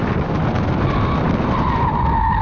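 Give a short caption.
Hyundai Elantra N's turbocharged four-cylinder engine pulling steadily under load, heard from inside the cabin, with a drawn-out tyre squeal.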